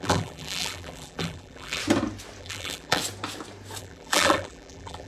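Kitchen handling noises while spices are being measured out: a string of short knocks and rustles, with one louder clatter about four seconds in.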